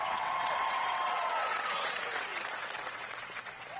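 Audience applauding and cheering, loudest at the start and dying away over the next few seconds.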